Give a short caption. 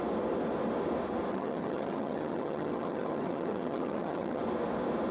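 Steady noise test signal played through the RCF PA loudspeakers into the hall, used to measure the phase alignment between the subwoofer and the main speakers.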